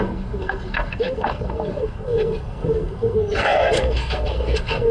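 Pigeon cooing: a steady run of low, rolling coo notes, about three a second, with a few sharp clicks and a brief rustle about three and a half seconds in.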